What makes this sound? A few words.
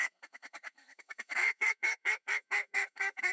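duck call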